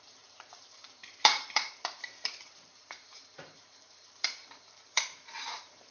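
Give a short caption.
Thick ground masala paste being scraped out of a jar into a pan of cooked beef curry: irregular sharp clicks and taps of a spoon against the jar and pan.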